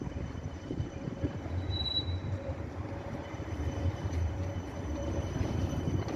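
V3A-2010 articulated tram rolling past on a curve, its wheels rumbling over the rails. A short high wheel squeal comes about one and a half seconds in, and faint steady high whines run under the rumble.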